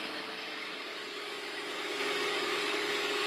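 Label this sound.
electric motor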